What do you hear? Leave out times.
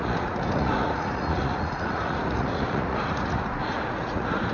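Steady rushing wind and tyre noise while riding a road bicycle.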